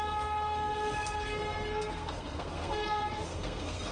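Darjeeling Himalayan Railway narrow-gauge train sounding its horn, one long blast of about two seconds and then a short one, over the steady rumble of the running train heard from inside the coach.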